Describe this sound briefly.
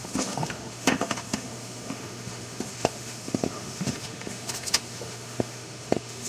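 Irregular metal clicks and knocks as an aluminium transmission valve body is handled and fitted into the transmission case, over a steady low shop hum.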